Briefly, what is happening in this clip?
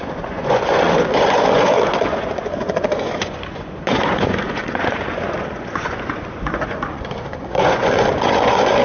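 Skateboard wheels rolling on concrete and paving.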